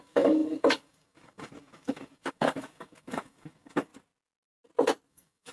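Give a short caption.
Lumps of jaggery crumbled by hand and dropped into a metal pot, with a plastic bag crinkling.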